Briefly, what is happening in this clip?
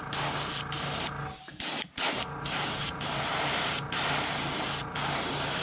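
Airbrush spraying paint in rapid short bursts, a steady hiss over a steady hum, cut by many brief pauses as the trigger is worked.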